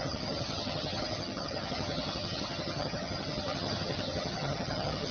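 Compressed-air spray gun with a gravity-feed cup hissing steadily as it sprays white duco paint onto a wooden cabinet, with a faint low hum underneath.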